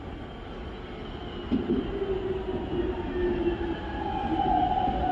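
Keikyū 2100-series electric train approaching along the track: a running rumble with a thump about one and a half seconds in. The motor and inverter whine slowly falls in pitch as the train slows.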